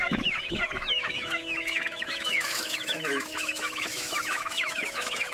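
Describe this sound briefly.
A flock of young Delaware broiler chickens calling all at once, many short high cheeps overlapping without a break.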